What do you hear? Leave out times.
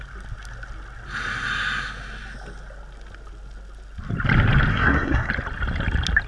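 A scuba diver breathing through a regulator, recorded underwater.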